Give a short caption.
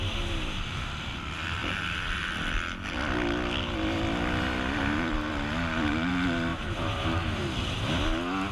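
Kawasaki KX250F four-stroke single-cylinder motocross engine, heard from on board, revving up and dropping back again and again as the bike is ridden through a dirt track's straights and corners, with brief throttle cuts.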